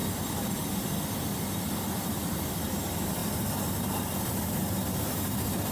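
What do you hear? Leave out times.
Steam shrink tunnel running: a steady hiss of steam over a low, even machine hum.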